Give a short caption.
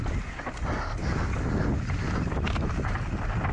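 Wind buffeting a helmet-mounted camera's microphone as a mountain bike descends a rough dirt singletrack, with tyre noise and the bike clattering over ruts and rocks in many short knocks.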